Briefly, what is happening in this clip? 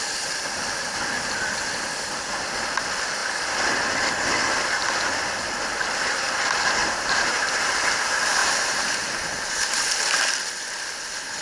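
Steady rush of wind and water against a helmet camera as a kitesurfer rides across choppy water, with a couple of brief louder surges of spray.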